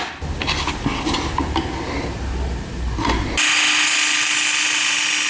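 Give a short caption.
A few sharp metallic clicks and taps, a short scraping burst.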